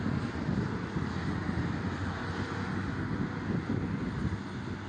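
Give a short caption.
Seismic vibrator trucks running with a steady engine drone, mixed with wind buffeting the microphone.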